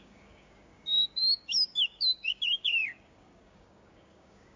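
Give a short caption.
Oriental magpie-robin singing.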